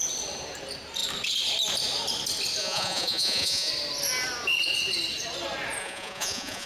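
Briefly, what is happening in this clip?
Basketball game in a large gym: a ball bouncing repeatedly on the hardwood court, with players' voices calling out, all echoing in the hall.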